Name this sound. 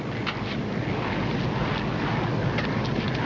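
aircraft engine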